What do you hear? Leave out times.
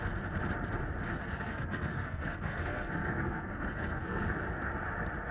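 Wind buffeting the camera's microphone on an exposed snowy ridge: a steady, rough rushing noise.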